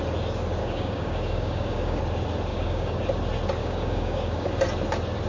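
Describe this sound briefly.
Shrimp sizzling in a hot electric grill pan.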